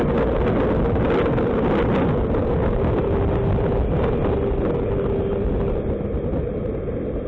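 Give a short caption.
Suzuki Burgman scooter on the move: wind rushing over the microphone mixed with engine and road noise.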